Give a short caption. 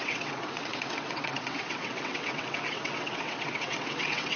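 A whisk beating curd and brown sugar in a bowl: a rapid, continuous clatter and scrape of the whisk against the bowl as the sugar is mixed in to dissolve.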